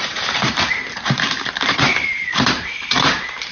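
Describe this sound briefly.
Packaging wrap being pulled and torn open from a large flat parcel: irregular crinkling, crackling and rustling, with a few short squeaks.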